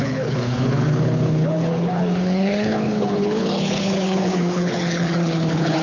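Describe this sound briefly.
Several autocross cars racing together on a dirt track. Their engines rev up and down repeatedly as they power through the corners, several engine notes overlapping.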